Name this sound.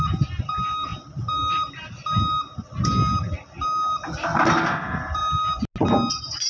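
backup alarm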